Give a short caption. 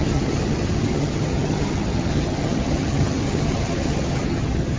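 Steady rush of fast-flowing stream water, an even hiss with a deep low rumble.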